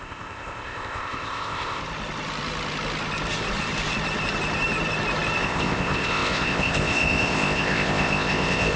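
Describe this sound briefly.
Military helicopter engine and rotors running, with a steady low hum and a high turbine whine.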